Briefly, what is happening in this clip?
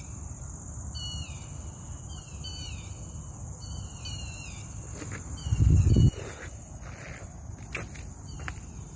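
Night insects, crickets among them.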